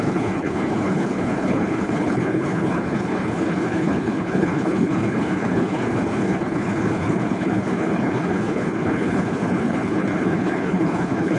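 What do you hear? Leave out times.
Steady car cabin noise while driving: engine and tyre noise on a slushy, snow-covered road, heard from inside the car.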